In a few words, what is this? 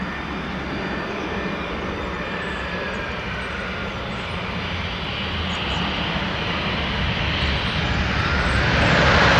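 jet airliner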